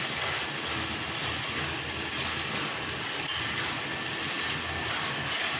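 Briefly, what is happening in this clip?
Minced mutton sizzling in oil in an aluminium pot while it is stirred with a spatula.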